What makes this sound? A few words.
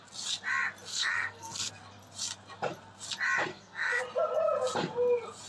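onion slicing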